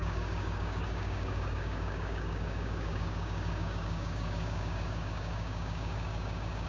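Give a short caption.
1999 Ford F-350's 7.3 L Powerstroke V8 turbo-diesel idling steadily through a 5-inch straight-pipe exhaust, cold after a below-freezing start, with a lope in the idle.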